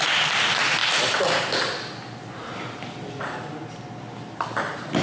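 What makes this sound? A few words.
table tennis ball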